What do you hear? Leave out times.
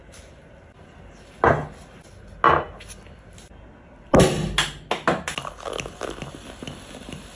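Kitchen food-preparation sounds: liquid dripping and pouring into a bowl.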